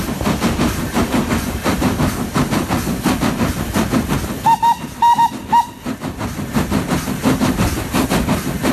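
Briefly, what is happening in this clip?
S15 class 4-6-0 steam locomotive No. 825 working along at speed, heard from the footplate: steady running noise with steam hiss and the clickety-clack of wheels on rail joints.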